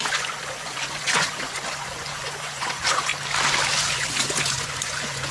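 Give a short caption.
Creek water running and trickling through a beaver dam as it is pulled apart, with scattered splashes and sharp knocks.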